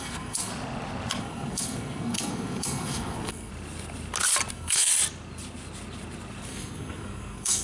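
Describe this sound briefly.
Metal clicks and clacks from a Smith & Wesson M&P15 AR-15 rifle's action being worked by hand.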